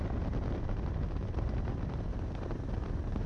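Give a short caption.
Steady wind rush on the camera microphone of a KTM 390 Adventure motorcycle riding at speed, blended with the bike's engine and tyre noise as an unbroken low rumble.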